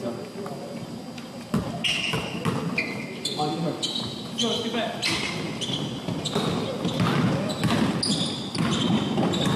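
A basketball bouncing on a hardwood gym floor and sneakers squeaking as players run, with voices echoing in the hall. The bounces and squeaks start about one and a half seconds in.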